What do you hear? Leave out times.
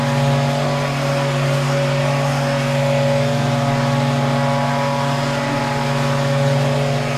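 Handheld electric massager running with a steady buzzing hum as it is worked over the lower back and hip muscles to loosen them.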